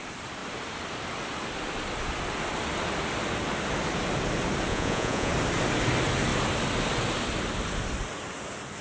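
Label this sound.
ocean waves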